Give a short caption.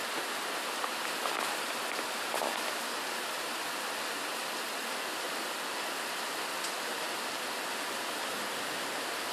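Heavy tropical-storm rain pouring down, a steady even hiss.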